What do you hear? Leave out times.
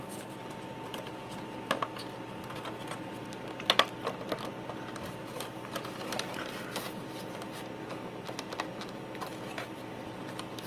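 Clicks and taps of hard plastic being handled as a tight-fitting 3D-printed mic and USB holder is worked out of a plastic dash bezel by hand.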